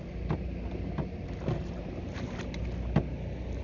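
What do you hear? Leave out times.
Irregular knocks and clicks of gear being handled in a small plastic fishing boat, about seven of them, over a low steady rumble.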